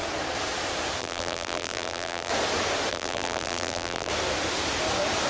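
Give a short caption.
Steady wash of splashing water from water polo players swimming in an indoor pool, echoing in the hall, with faint shouting voices mixed in.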